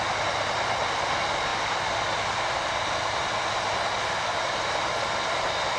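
Freight train rolling past, a steady noise of wagon wheels running on the rails.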